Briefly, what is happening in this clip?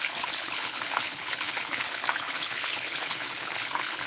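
Minced-meat chapli kebabs frying in hot oil in a pan: a steady sizzle full of small crackles.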